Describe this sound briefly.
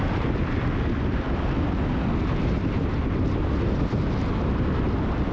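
Steady rush of wind and road noise from a car on the move, heaviest in the low end, with no change in level throughout.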